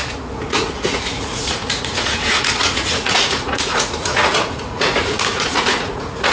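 Paper leaflets rustling and crinkling as they are taken out and unfolded, a run of short crackles and taps that thins out near the end.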